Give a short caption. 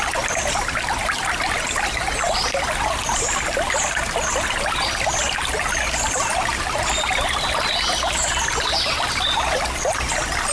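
Water trickling and babbling steadily, like a small stream, with short high-pitched chirps scattered throughout.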